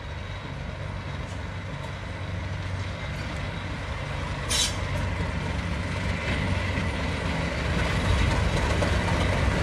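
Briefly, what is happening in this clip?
English Electric Class 37 diesel-electric locomotive's V12 diesel engine running as the loco approaches slowly, its low rumble growing steadily louder as it draws close. A few short high squeals and hisses sound over it.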